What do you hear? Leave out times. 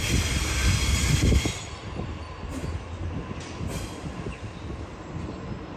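Sydney Trains double-deck electric train passing, with a steady rumble and a high squeal from its wheels on the rails.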